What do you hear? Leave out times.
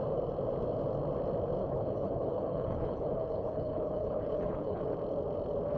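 Steady rush of wind on the microphone and tyre noise from a bicycle rolling along an asphalt street.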